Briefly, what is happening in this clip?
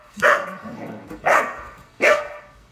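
Rubber chicken squeaky toy being chomped by a Doberman puppy: a few short squeaks.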